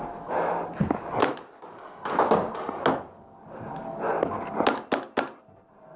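Paintball marker shots: about seven sharp cracks, singly at first, then four in quick succession about four and a half seconds in.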